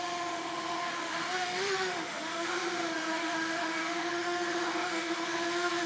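DJI Mavic Mini quadcopter's propellers whining steadily, the pitch wavering briefly about one and a half seconds in as the motors change speed.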